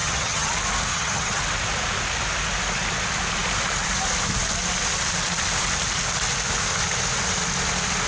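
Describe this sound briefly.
Water from a tiered fountain splashing down into its basin.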